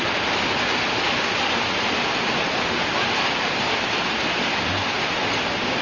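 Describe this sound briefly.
Steady rain falling, a continuous even hiss of droplets, the rustle of raindrops.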